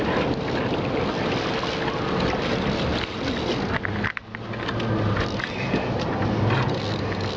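Steady wind buffeting the microphone over outdoor background noise, with a few faint clicks and a brief drop in level about four seconds in.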